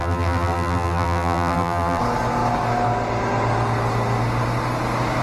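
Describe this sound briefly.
Dodge Neon race car's four-cylinder engine running hard under load, heard from inside the stripped cabin. Its pitch steps down and climbs again several times as gears are changed, over a steady rush of wind and tyre noise.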